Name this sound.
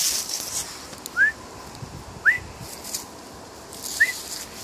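leaves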